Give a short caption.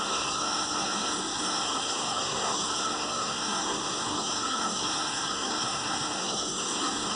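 Gas welding torch flame hissing steadily as it heats the seam of a brass pot.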